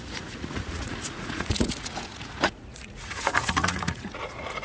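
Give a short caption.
Camping gear being packed by hand: nylon bags and a dry bag rustling and crinkling, with scattered small clicks and knocks as items go into the packs.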